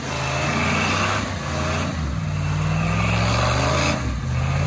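Rock buggy's engine revving hard under load as it climbs a rock ledge. The revs surge, drop back and surge again, about three pushes in all.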